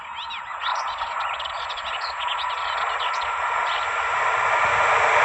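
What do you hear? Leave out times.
RENFE UT-470 electric multiple unit approaching and passing.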